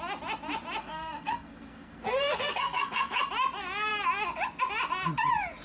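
A baby laughing in rapid, high-pitched peals, in two fits. The first breaks off about one and a half seconds in, and the second, longer fit stops about a second before the end.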